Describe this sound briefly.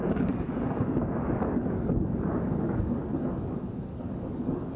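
Rolling thunder from a dry thunderstorm, with no rain falling.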